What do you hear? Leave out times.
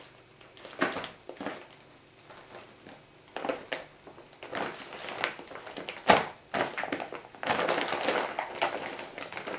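A cat rustling and scrabbling in a cloth bag.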